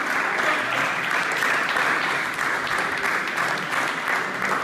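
A group of people applauding: many hands clapping in a steady, dense patter.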